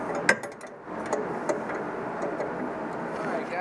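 Metal handling noise and clicks from working the threaded adjuster of an Öhlins coilover with a tool, with a sharp click about half a second in, over steady background noise.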